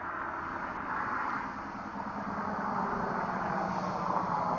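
A car driving along the road, its engine and tyre noise growing louder toward a peak about four seconds in as it comes past.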